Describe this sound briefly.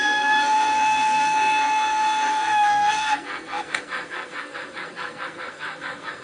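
H0 model steam locomotive's sound, played through the model's speaker: steady, rapid chuffing as it runs.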